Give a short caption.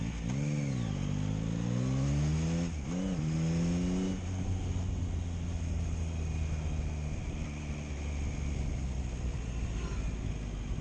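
Yamaha MT-09's inline-three engine on the move, revving up and easing off repeatedly, its pitch climbing and dropping back several times, with a constant rush of wind.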